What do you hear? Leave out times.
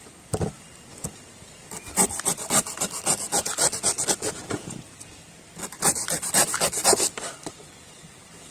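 A knife paring the thick, knobbly skin off a young jackfruit on a wooden board.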